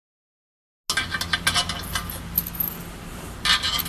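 Dead silence for about a second, then faint small metallic clinks and ticks of intake bolts and washers being handled and set into the manifold's bolt holes, with a slightly louder cluster of clinks near the end.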